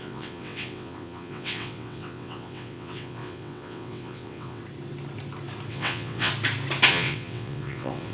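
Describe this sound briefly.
Scattered light knocks, taps and rustles of hands handling small things at close range, over a low steady hum.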